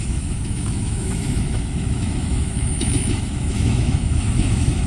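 Diesel train approaching along the track: a low rumble that grows a little louder about three seconds in.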